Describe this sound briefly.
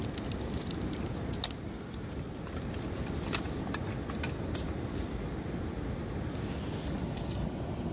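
Dry twigs snapping, crackling and scraping as they are handled and stacked into a stone fire ring, in sharp clusters of clicks, over the steady rush of a waterfall.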